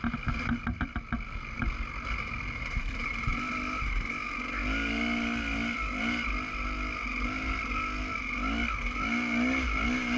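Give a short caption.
Dirt bike engine heard from the rider's position, revving up and down as the bike accelerates and backs off along a sandy trail.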